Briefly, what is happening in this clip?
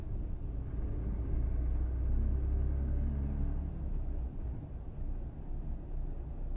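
A motor vehicle's engine and road rumble heard from inside the cab while driving.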